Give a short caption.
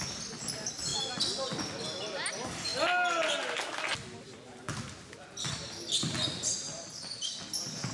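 Basketball game in play: a ball bouncing on the court floor as it is dribbled and passed, amid shouts from players and spectators in a large sports hall.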